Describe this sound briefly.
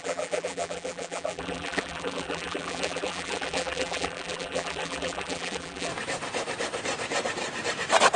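Coconut being grated by hand on a metal box grater into a metal pot.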